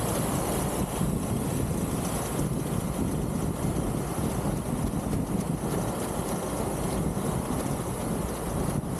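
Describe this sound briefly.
Motorcycle on the move: engine running steadily under heavy wind rush on the microphone.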